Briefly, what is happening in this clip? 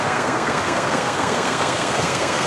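Creek water rushing and splashing over boulders in a shallow riffle, heard close up: a loud, steady rushing.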